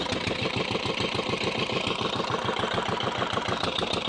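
Engine running steadily at a low, even beat of about six pulses a second.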